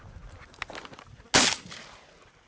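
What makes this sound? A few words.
footsteps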